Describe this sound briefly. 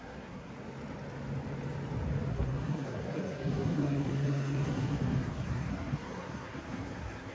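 Street traffic over a steady rushing noise.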